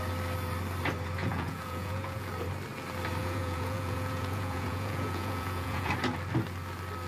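JCB backhoe loader's diesel engine running steadily under work, with a few sharp knocks about a second in and again near the end.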